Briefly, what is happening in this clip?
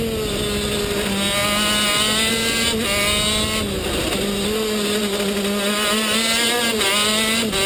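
TM K8 125 cc two-stroke shifter kart engine at racing speed, heard from onboard the kart: its pitch rises again and again as it pulls through the gears, with brief dips at the shifts and when lifting for corners.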